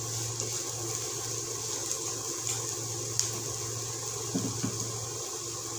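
Steady hiss of chopped onion, green chilli and beans sautéing in oil in a pan over a gas burner, with a few small pops.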